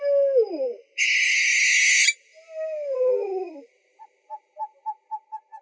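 Owl calls: a falling call, then a long hissing screech, then a second falling call, followed by a run of short quick toots from about four seconds in.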